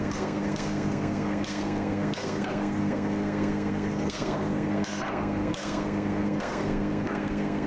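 Hammer blows on a steel rear suspension arm braced on a wood block, driving out an old rubber bushing: about eight sharp strikes at uneven intervals, over a steady low hum.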